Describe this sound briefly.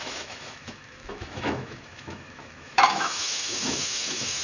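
A few sharp knocks in a quiet kitchen.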